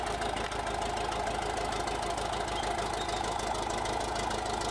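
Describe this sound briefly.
Caterpillar D7 crawler bulldozer's diesel engine running steadily, newly revived after standing idle.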